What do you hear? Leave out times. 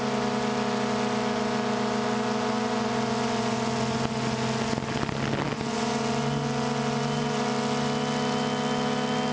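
DJI Phantom 2 quadcopter's four electric motors and propellers humming steadily, picked up by the GoPro camera mounted on the drone. The drone hum holds an even pitch.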